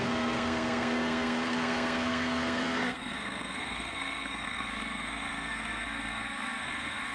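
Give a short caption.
Onboard sound of an open-wheel race car's engine held at high, near-steady revs.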